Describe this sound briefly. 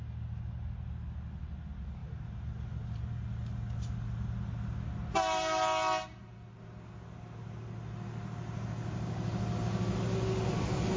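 TasRail TR class diesel locomotive hauling a freight train up a grade, its engine drone steady.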